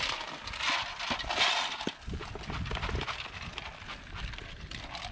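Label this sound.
pouring feed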